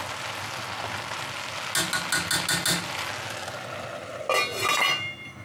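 Stainless steel pot lid clinking several times as it is handled over the pot. Then it is set down on the pot with two louder metallic clanks and a short ring about four and a half seconds in.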